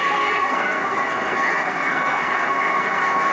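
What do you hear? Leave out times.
Electric passenger train running, heard from the driver's cab: a steady rumble of wheels on track under a whine from the traction equipment.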